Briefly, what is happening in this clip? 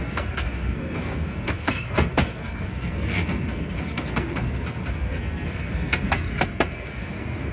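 Carriage of the 15-inch-gauge Romney, Hythe and Dymchurch Railway running along the line: a steady rumble with the wheels clicking over rail joints.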